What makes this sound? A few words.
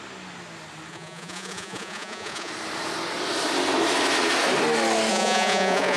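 SUV engine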